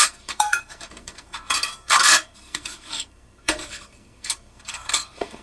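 Stainless-steel parts of a Uniflame Fire Grill solo fire pit clinking and clattering as they are handled: the perforated charcoal plate knocking against the firebox body. A string of separate metallic knocks, the loudest about two seconds in.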